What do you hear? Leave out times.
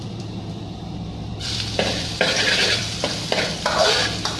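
A metal spatula scraping and tapping around a wok as chopped ginger fries in a little oil.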